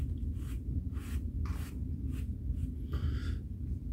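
A bristle beard brush stroked repeatedly down through a long, full beard, about seven short brushing swishes with a slightly longer one near the end.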